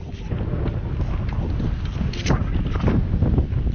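Wind buffeting the camera microphone, a steady low rumble, with a brief crackle about midway.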